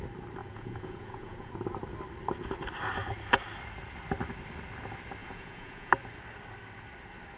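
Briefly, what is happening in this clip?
Wind rushing over a handheld action camera's microphone in flight on a tandem paraglider, a steady, loud buffeting noise. Brief higher sounds poke through it now and then.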